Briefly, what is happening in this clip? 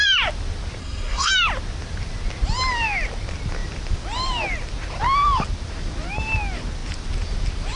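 Newborn kitten mewing.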